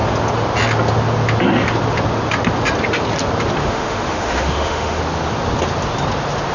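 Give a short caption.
A small recumbent tricycle being ridden on concrete, giving scattered light clicks and rattles over a low steady background hum.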